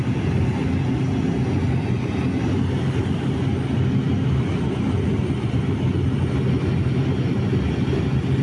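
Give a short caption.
Steady, loud engine drone and cabin noise of an aircraft in flight, heard from inside the aircraft.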